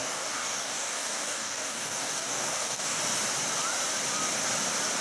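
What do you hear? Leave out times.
Steady wash of small surf breaking on a sandy beach, with faint scattered voices of bathers in the distance.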